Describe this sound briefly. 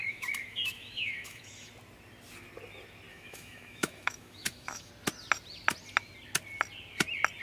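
Stone pestle pounding garlic cloves in a small stone mortar.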